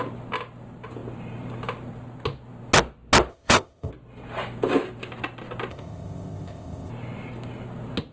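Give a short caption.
Hammer tapping a punch through plastic roof flashing to make bolt holes.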